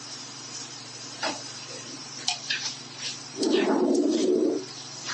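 Spatula scraping and knocking against a ridged wok while stirring sautéing chicken pieces: a few light scrapes, then one louder rasping scrape lasting about a second, a little past halfway.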